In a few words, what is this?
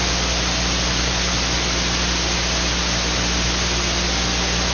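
recording noise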